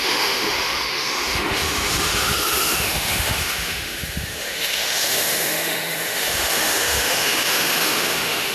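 Small surf washing in and out over a sandy beach: a steady hiss of breaking water that swells and eases twice.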